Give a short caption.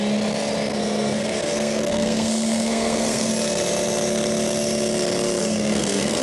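Pro Stock pulling tractor's turbocharged diesel engine at full throttle dragging the sled.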